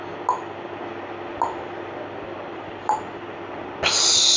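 Pencil on paper: three short sharp ticks spread over the first three seconds, then a loud scratchy hiss lasting under a second near the end as the graphite is rubbed hard across the sheet.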